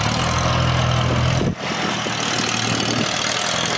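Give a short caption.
Restored 1967 Farmall Cub Lowboy tractor's small four-cylinder gasoline engine running as the tractor drives up a ramp into a trailer.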